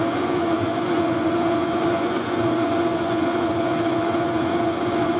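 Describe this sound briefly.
Vitamix blender motor pureeing cooked winter squash.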